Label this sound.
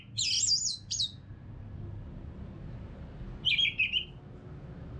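thrush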